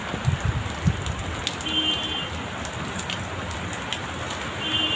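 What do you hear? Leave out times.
Steady rain falling on a wet paved rooftop terrace and potted plants, with scattered drop clicks.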